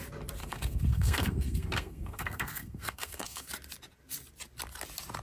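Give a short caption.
Paper and cardboard packaging being handled: scattered light rustles, taps and clicks as inserts are lifted out of a watch box.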